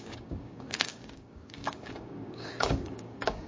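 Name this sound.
slime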